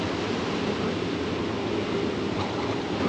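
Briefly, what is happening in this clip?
Water rushing and splashing steadily along the channel of a river rapids ride, heard from inside the floating round boat.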